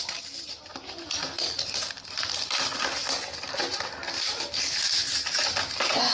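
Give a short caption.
Stiff plastic blister packaging and cardboard backing of a boxed toy pony crackling and crinkling in a dense run of quick clicks as it is opened by hand.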